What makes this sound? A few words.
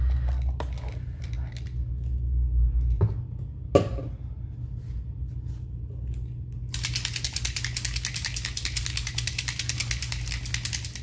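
paint bottle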